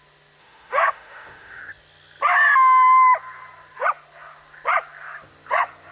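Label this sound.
coyote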